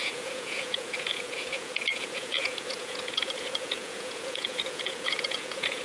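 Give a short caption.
Handling noise picked up through the sealed housing of a GoFish underwater camera as it is lifted from the water and handled: irregular scratching, scraping and light tapping over a faint steady hum.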